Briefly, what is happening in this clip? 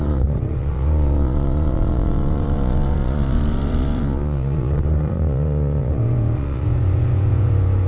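A 2020 Ford Mustang's 5.0-litre V8, heard from inside the cabin while driving, accelerating with its pitch rising and falling several times as the revs climb and drop.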